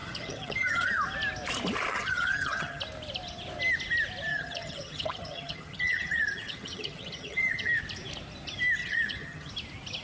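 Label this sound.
bird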